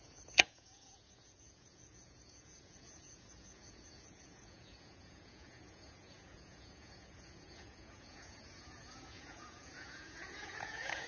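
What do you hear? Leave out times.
A cast with a baitcasting reel: a short whirr as line pays out from the spool.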